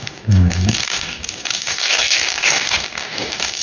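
Foil wrapper of a Yu-Gi-Oh! booster pack crinkling and tearing as it is opened by hand, with a short low hum about half a second in.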